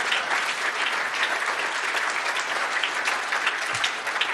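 Audience applauding: a dense, steady clatter of many hands clapping, greeting a successful live hacking demonstration.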